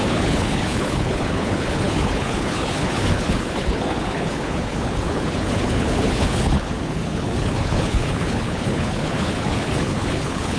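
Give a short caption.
Loud, steady rushing of whitewater in a steep mountain river gorge.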